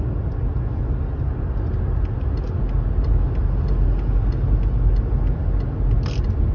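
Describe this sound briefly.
BMW 760 being driven hard while warm, a test for its coughing fault: steady engine and road rumble with no clear change in pitch.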